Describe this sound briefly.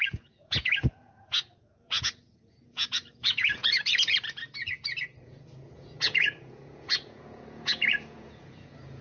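Sooty-headed bulbul calling: bursts of chirping and harsh chattering notes in clusters, with single sharp notes between them.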